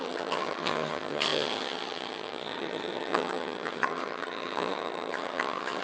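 Table tennis rally: a series of sharp clicks as the ball strikes the paddles and bounces on the table, irregularly spaced about half a second to a second apart, over a low steady murmur in the hall.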